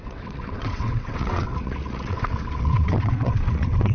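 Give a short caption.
Wind buffeting the microphone of a camera on a mountain bike, in uneven gusts, over the crunch and rattle of the tyres and frame on a sandy dirt trail. A faint steady high tone runs underneath.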